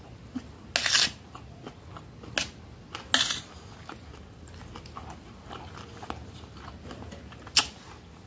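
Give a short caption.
Close-miked eating: chewing of rice, beans and fried cassava, with a scattering of sharp, irregular clicks and scrapes as a metal fork meets the metal plate.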